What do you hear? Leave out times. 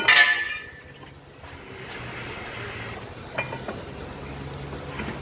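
Heavy engine of a borewell drilling rig running steadily.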